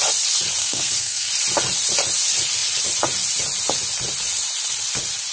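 Sliced onions frying in hot oil in a pan: a steady, loud sizzling hiss with scattered crackles.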